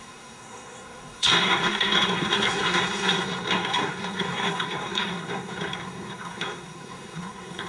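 3D-printed toy windmill spinning on its printed hub: a sudden start about a second in, then a rattling whir with many small ticks that fades as it slows to a stop near the end.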